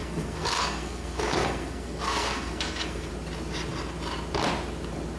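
Silicone spatula stirring and scraping thick melting chocolate in a small metal saucepan: several soft, irregularly spaced scrapes, the loudest about four and a half seconds in.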